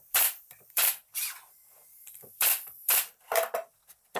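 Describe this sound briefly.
Irregular sharp knocks and clicks of small wooden parts being handled and fitted together, with quiet gaps between them.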